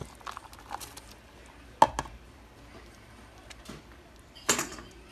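Kitchen handling sounds as shredded cheese is tipped from a plastic container into a soup pot. There is one sharp knock about two seconds in, with a short ring, and a softer clatter a little before six seconds.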